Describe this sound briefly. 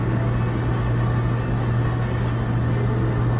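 Steady low hum under a faint even hiss: the room ambience of a cruise ship's casino.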